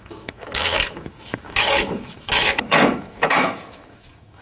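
Hand socket ratchet clicking through about five back-and-forth strokes as it loosens the lower mounting bolt of a truck's rear shock absorber.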